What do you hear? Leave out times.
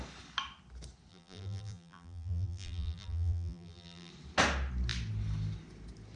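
Fingers working the small plastic parts of a Revox B77 toggle switch: scattered soft clicks and rubbing, with a few sharper clicks standing out.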